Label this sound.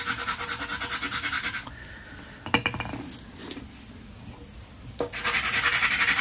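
pastel on paper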